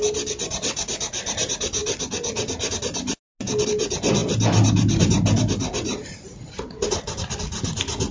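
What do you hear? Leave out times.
Coloured pencil shading on paper.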